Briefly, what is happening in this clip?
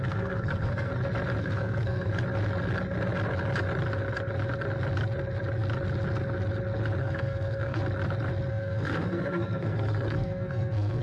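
20-inch Whirl-A-Way pressure-washer surface cleaner running over wet block paving: a loud, steady rush of its spinning high-pressure water jets over a low hum with a constant whine.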